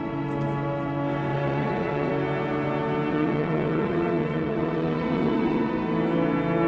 Organ Catedral de Cádiz
Organ during a mass, recorded in the Catedral de Cádiz on September 14th 2008. The organ was in a terrible condition. So was the church. They placed nets to prevent stones from falling on the churchgoers.
Cadiz, Spain, 14 September 2008, 13:00